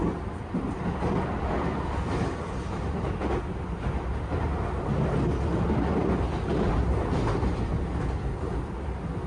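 Running sound inside a Tobu 10080/10050-type commuter train under way: a steady low rumble of wheels on rail with irregular clacks as the wheels pass over rail joints.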